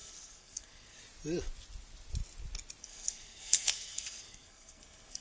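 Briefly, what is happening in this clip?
Small clicks and taps of a flathead screwdriver working the little screws of a Citroen 2CV's points (contact-breaker) box on a workbench.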